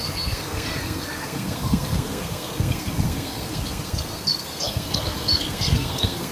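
Wind buffeting the microphone with an uneven low rumble, and a songbird repeating short, high, quickly falling notes, most busily in the last couple of seconds.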